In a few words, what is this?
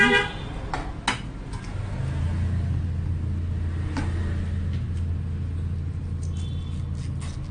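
car horn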